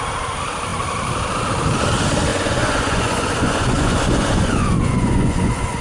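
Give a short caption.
Honda Africa Twin CRF1000L's parallel-twin engine running at low revs in town.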